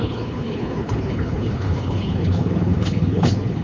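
Steady street traffic rumble, with a vehicle engine growing louder for about a second past the middle. A few sharp clicks sound over it: one near the start and two close together about three seconds in.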